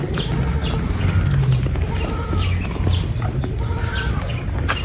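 Beetal goats' hooves on dry dirt: light, scattered hoof steps as the goats move about, over a low steady hum.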